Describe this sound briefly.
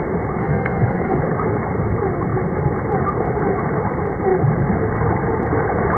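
Radio-controlled 4WD scale crawler with a Jeep Wrangler Rubicon body driving through a muddy puddle, its wheels churning and splashing water in a steady, dull, muffled wash of noise.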